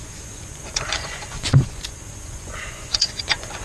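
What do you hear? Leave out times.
Scattered metallic clicks, clinks and knocks of hand tools and parts being worked around a newly fitted alternator in a car's engine bay.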